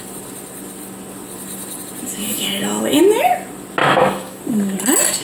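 A single sharp click about four seconds in, as the lid of a storage container of dry cereal mix is pulled open. Short wordless rising vocal sounds from a woman come just before and just after it.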